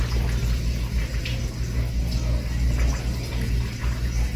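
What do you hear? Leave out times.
Urinal flush valve on an American Standard Washbrook urinal being flushed.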